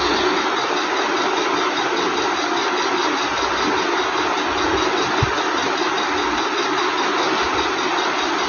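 Steady, even background noise, a constant hiss with no distinct events and no change in level.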